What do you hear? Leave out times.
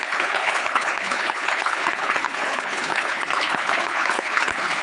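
Theatre audience applauding steadily, a dense, unbroken wash of many hands clapping, with some voices mixed in.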